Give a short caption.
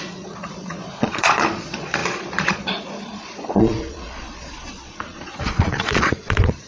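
Spoon clicking and scraping against a plastic cup as slime is stirred to mix in the activator.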